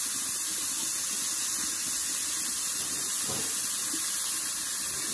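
Block of raw ground beef sizzling in a hot pot: a steady, even hiss, with a faint knock about halfway through.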